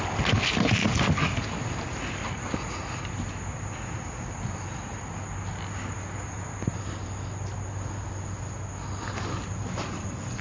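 A buck deer, its antlers caught in a soccer net, thrashing on the ground: hooves and body scuffing and scraping through dirt and dry leaves for about two seconds, then it goes still, with more scuffling near the end. A steady high insect buzz runs underneath.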